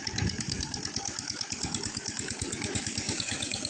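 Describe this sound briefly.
Old Petter-type diesel engine running steadily with a fast, even firing beat while it drives an irrigation water pump. Water gushes from the pump's outlet pipe underneath.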